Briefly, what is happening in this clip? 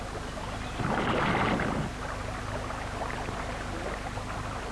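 Steady rush of fast water running over the rocks of a river.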